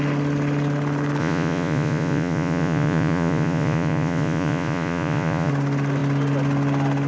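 Small light helicopter hovering low over the ground: a steady drone from its engine and rotor, holding one pitch, with a low hum and a second tone above it.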